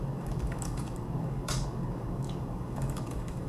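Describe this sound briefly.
Typing on a computer keyboard: irregular runs of keystrokes.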